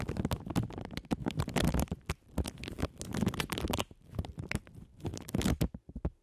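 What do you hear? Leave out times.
Clear plastic bags crinkled and rubbed directly on the microphones: close, dense rustling and crackling with a deep rumble from the contact, pausing briefly a few times.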